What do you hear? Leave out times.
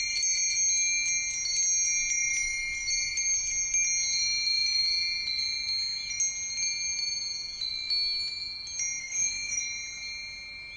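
Several Japanese wind chimes (fūrin) ringing in the breeze. Their clappers strike over and over in quick, irregular tinkles, and the ringing tones carry on without a break.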